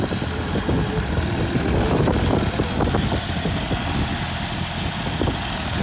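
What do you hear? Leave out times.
Diesel engine of a John Deere tractor running steadily as it pulls a nine-tyne rigid cultivator through the soil, getting louder as it comes close.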